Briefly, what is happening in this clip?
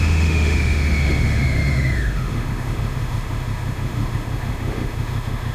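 Triumph Daytona 675R's three-cylinder engine note falling as the rider rolls off the throttle and slows.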